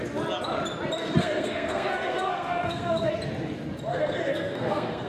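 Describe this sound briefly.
Spectators and coaches shouting at the wrestlers in a large, echoing gym, overlapping unintelligible voices, with scattered short knocks and thuds.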